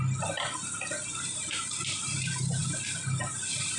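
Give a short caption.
Chopped onion and garlic sizzling in hot oil in a wok, with a wooden spatula scraping and tapping against the pan as they are stirred.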